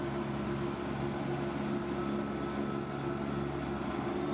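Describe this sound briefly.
Diesel train engine running at a steady note.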